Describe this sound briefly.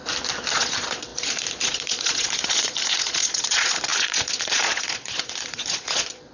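Foil wrapper of a baseball card pack crinkling as it is torn open by hand.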